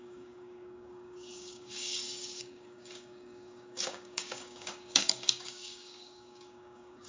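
A pencil scratches along a plastic set square as a straight line is drawn on paper. Then comes a quick series of clicks and knocks as the plastic set square and a ruler are picked up and laid down on the drawing board, the loudest about five seconds in. A steady low hum runs underneath.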